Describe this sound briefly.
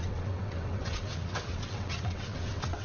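Expanded polystyrene foam insulation squeaking and crackling as gloved hands rub and pry it off a water heater's tank. Many short scratchy clicks sit over a steady low hum.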